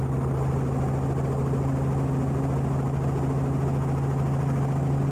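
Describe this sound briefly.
Helicopter engine and rotor running with a loud, steady drone, heard from inside the cabin as the helicopter lifts off from a grass field and climbs.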